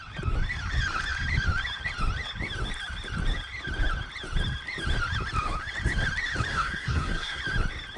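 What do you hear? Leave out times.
Spinning reel being cranked to bring in a hooked fish, its gears whining with a wavering pitch that rises and falls with the cranking. Irregular low buffeting on the microphone runs underneath.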